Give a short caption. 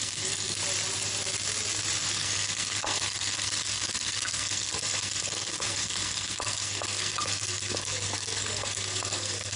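Diced onions sizzling in oil in a nonstick frying pan while a wooden spoon scrapes and knocks against the pan.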